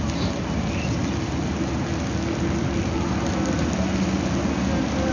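Heavy rain falling steadily, an even dense hiss.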